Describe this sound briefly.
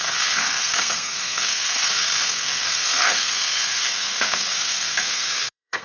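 Chicken pieces frying in a hot pan.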